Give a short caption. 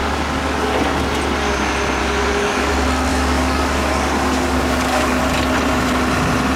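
Hyundai Robex 1300W wheeled excavator's diesel engine running steadily under hydraulic load while it digs and swings sand.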